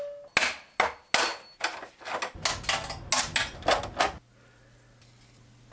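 A run of about a dozen sharp knocks and taps on metal, irregularly spaced and some ringing briefly, from work on an electrical sub panel. They stop about three-quarters of the way through.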